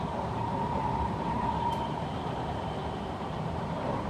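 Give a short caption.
Cabin running noise of a Kawasaki C151 metro train in motion: a steady rumble of wheels on rail with a faint, slightly wavering whine from the traction motors.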